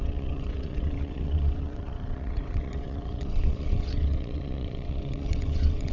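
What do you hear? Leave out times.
A steady engine hum at an even pitch, with a low, uneven rumble on the microphone.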